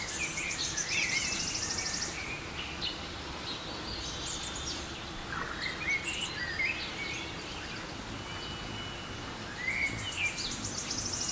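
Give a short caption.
Forest ambience from a nature-sounds relaxation app: scattered birdsong chirps and whistles over a soft background.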